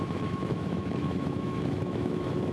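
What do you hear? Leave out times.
Harley-Davidson V-twin motorcycle riding at a steady speed, its engine running as a continuous low rumble mixed with road and wind noise.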